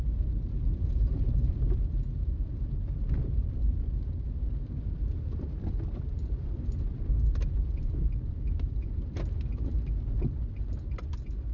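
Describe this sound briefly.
Car cabin noise while driving on a rain-wet street: a steady low rumble of engine and tyres on wet asphalt, with scattered light ticks and rattles on top.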